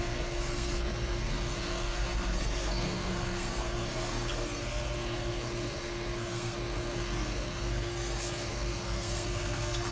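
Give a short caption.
Steady low machine hum with a constant tone above it, and a few faint light clicks from hands pressing a clear stamp onto EVA foam.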